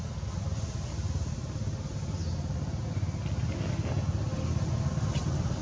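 Steady low rumble of background noise, with a faint high chirp about one and a half seconds in and a short sharp click about five seconds in.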